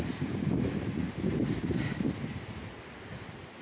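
Wind buffeting the microphone: an irregular low rumble that dies down over the second half.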